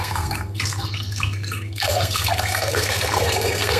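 Bath water stirred by a hand reaching to the bottom of the tub, then from about two seconds in a steady trickle of water pouring back into the bath from a lifted handful.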